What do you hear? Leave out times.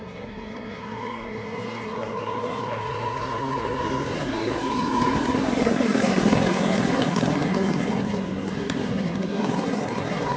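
Kamov Ka-26 helicopter flying low overhead, its twin radial piston engines and coaxial rotors running.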